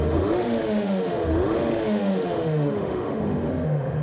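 Yamaha TZM 150's two-stroke single blipped twice, the revs rising and falling each time, then dropping back to a steady idle near the end.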